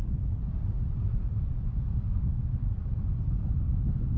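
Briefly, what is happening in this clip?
Wind buffeting the microphone of a camera mounted on the outside of a moving car: a steady low rumble, with the car's road noise underneath.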